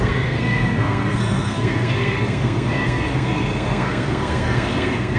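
R142A subway train rolling slowly into the station, its wheels rumbling on the rails with short high squeals on and off.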